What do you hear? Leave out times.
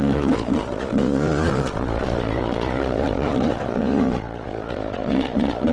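Enduro dirt bike engine being ridden hard, its pitch climbing and dropping over and over as the throttle opens and closes.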